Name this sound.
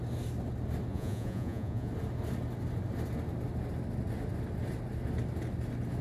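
chainsaw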